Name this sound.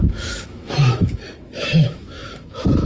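breathing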